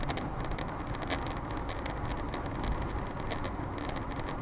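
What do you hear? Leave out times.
Car dashboard camera's sound while driving at speed: steady road and wind noise.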